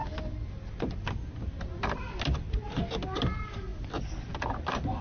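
A run of sharp, irregular plastic clicks from a 2003 Toyota Kijang LGX's dashboard controls being worked by hand: the power-mirror adjustment switch and then the air-vent louvres. A faint mirror motor whir comes in around the middle, and the loudest clicks fall about two and a half seconds in and at the very end.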